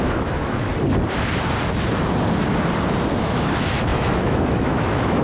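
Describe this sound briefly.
Loud, steady rush of freefall wind buffeting a skydiver's camera microphone as the pilot chute trails out behind the student and the parachute begins to deploy.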